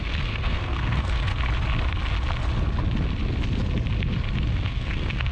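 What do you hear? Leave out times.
Steady wind buffeting on a bike-mounted microphone, a dense low rumble, mixed with the crackling hiss of bicycle tyres rolling over a gravel track.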